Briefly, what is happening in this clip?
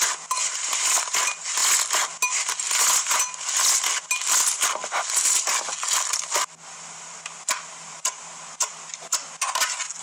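Slime mixed with metallic flakes being kneaded and squeezed by hand, a dense crackle of wet clicks and pops.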